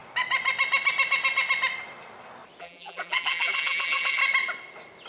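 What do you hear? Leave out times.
Pileated woodpecker nestlings begging at the nest hole as an adult comes to feed them. There are two short bursts of rapid pitched calling.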